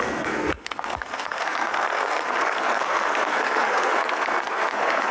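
Audience applauding: dense, fast clapping that breaks off sharply about half a second in, then starts again and grows louder.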